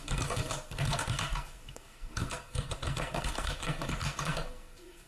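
Typing on a computer keyboard: two quick runs of keystrokes with a short pause between, stopping about a second before the end.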